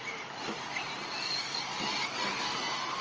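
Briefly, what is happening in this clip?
Electric 4WD short course RC trucks racing on a dirt track: faint, shifting whine of their electric motors rising and falling as they accelerate and brake, over a steady hiss.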